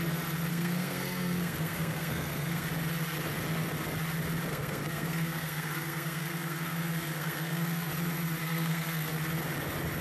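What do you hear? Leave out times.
Camera drone's electric motors and propellers running steadily, a loud even hum with a thin high whine, picked up by the microphone of the camera it carries.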